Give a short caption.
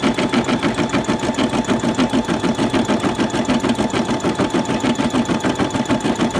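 Brother single-needle embroidery machine stitching out a design, its needle running at a rapid, even rhythm.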